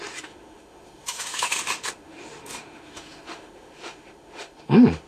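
Crisp romaine lettuce wraps being bitten and chewed: short crackly crunches, the loudest about one and a half seconds in.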